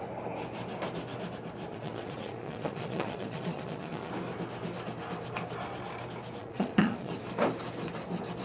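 Red wax crayon rubbing back and forth on paper, colouring in with medium pressure: a steady run of quick scratchy strokes. Two louder short sounds stand out about six and a half seconds in.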